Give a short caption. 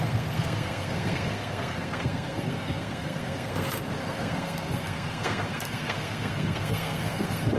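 Steady low machine hum.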